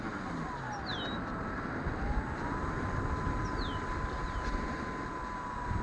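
Electric motor of an E-flite Apprentice RC seaplane whining as the throttle changes: its pitch dips, rises again about two seconds in and then holds steady, over a steady noise. A few short, high, downward-sliding bird chirps come through.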